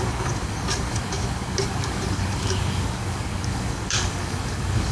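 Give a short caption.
Scattered light clicks and taps of hands handling plastic parts: a fuel line being worked into the plastic fuel tank of a Ryobi CS26 string trimmer.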